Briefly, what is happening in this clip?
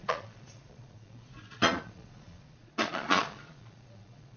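Kitchen clatter.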